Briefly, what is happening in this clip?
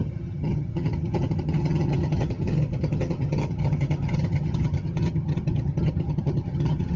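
Shelby Cobra-replica roadster's V8 engine running at low speed as the car rolls past, a loud, fast, uneven pulsing exhaust note.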